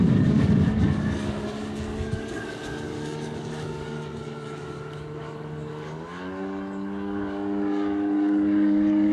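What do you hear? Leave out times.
Large RC aerobatic plane's DLE 222 four-cylinder gasoline engine on canister mufflers, running steadily in flight.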